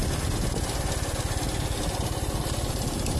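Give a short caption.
Motorcycle engine running at riding speed, heard from on the bike: a steady, choppy low rumble.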